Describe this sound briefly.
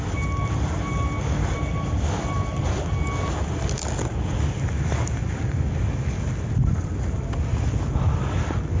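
Steady low rumble of wind buffeting the microphone.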